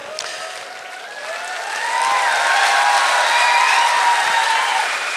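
A hall audience applauding and laughing in response to a joke. It swells about a second in, peaks in the middle and then fades.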